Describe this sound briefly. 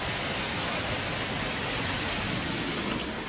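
Hurricane wind and heavy rain, a loud steady rushing that rises and falls in gusts.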